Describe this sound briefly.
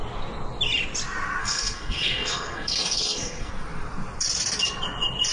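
Several wild birds singing and chirping, overlapping runs of quick, high repeated notes.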